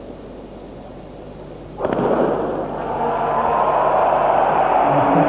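A hush, then a single starting-pistol shot about one and a half seconds in. The stadium crowd's cheering rises and builds after it.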